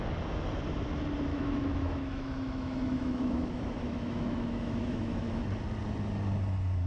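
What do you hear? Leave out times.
Motorcycle engine running on the road at a steady cruise under heavy wind rush on the microphone, its pitch rising and falling gently.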